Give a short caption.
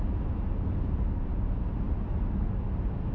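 Steady road noise heard inside a moving car: a low rumble of tyres on the road and engine, with no sudden events.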